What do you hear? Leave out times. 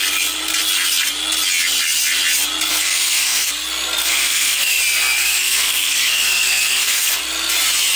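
Angle grinder with a hoof-trimming disc grinding horn off a horse's hoof.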